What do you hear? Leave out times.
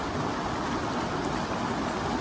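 Flowing stream water rushing steadily.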